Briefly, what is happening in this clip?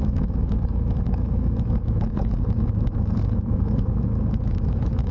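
Dirt bike engine heard from on board while riding a gravel road. It runs steadily, its pitch shifting with throttle and gears, and the sound dips briefly a few times.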